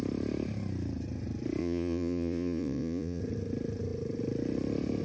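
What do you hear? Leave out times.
Dirt bike engine running under throttle, heard from the rider's seat as it rides along a grass track.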